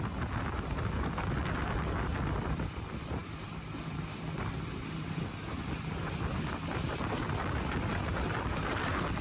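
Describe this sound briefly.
Small open motorboat running at speed: a steady engine hum under wind buffeting the microphone and water rushing past the hull.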